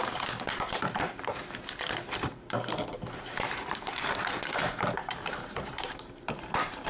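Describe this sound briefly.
Thin plastic blister packaging crackling and snapping as it is pulled open by hand and the toys are worked out of it, a quick run of sharp cracks and crinkles.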